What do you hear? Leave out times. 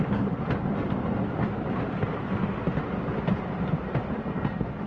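Steam locomotive hauling a train of coaches past at close range.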